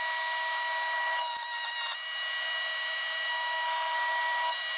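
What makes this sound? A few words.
jointer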